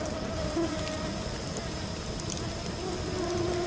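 Mosquitoes whining faintly, several thin buzzing tones wavering in pitch, with a second, lower whine joining in the last second or so.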